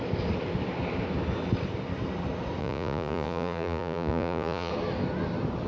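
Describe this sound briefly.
Airbus C295M's twin Pratt & Whitney PW127G turboprop engines running, a steady propeller drone with several held tones.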